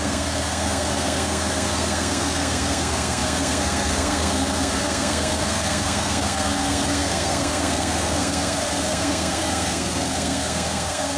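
High-pressure side sprayers of a Mark VII touch-free car wash blasting water onto a pickup: a loud, steady hiss of spray over a steady low machine hum.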